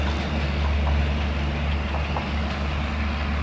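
Steady low rumble of a passenger train's coaches running on the rails as the end of the train moves away, with a few faint clicks.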